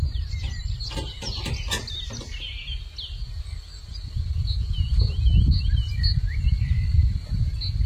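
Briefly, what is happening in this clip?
Small birds chirping and calling throughout, over a steady high-pitched hum.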